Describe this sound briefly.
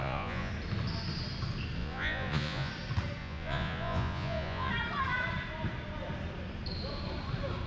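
Indoor volleyball play in a large, echoing gym. The ball is struck and hits the hardwood floor in sharp knocks.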